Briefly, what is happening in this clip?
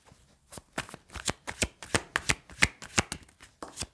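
A deck of tarot cards shuffled by hand: a quick, irregular run of sharp card slaps and flicks.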